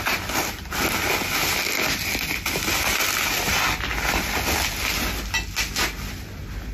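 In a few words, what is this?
bubble wrap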